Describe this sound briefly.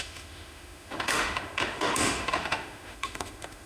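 Metal parts and hand tools handled on a Vespa GS150 engine casing: irregular clicks, scrapes and rubbing.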